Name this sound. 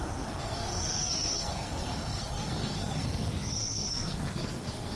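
songbird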